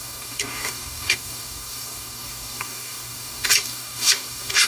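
Metal parts of a Cricket PCP air rifle clicking, knocking and scraping as the air cylinder is handled and slid into the rifle's frame: about half a dozen short sharp clicks, the sharpest a little over a second in, with a quicker run of them near the end.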